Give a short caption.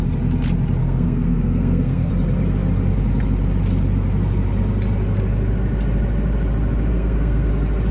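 Off-road 4x4 vehicle engines running.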